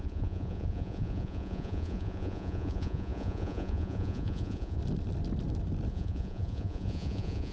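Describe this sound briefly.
Steady wind buffeting on the microphone of a camera on a moving bicycle, mixed with tyre noise on pavement.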